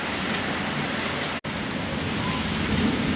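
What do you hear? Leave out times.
Steady rain from a thunderstorm, with low rumbles of thunder.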